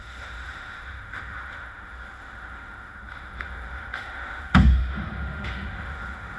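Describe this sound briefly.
Ice hockey play heard from beside the goal: skate blades scraping and sticks clicking on the ice over a steady background hum.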